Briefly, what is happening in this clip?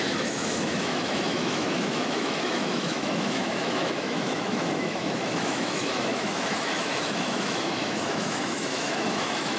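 Freight train cars rolling steadily past at close range: a continuous rumble of steel wheels on rail, with a brief high squeal from the wheels now and then.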